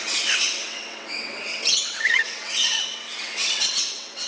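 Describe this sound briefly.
Rainbow lorikeets calling in a dense run of short, high screeches and chirps, some gliding in pitch, with a steady low hum underneath.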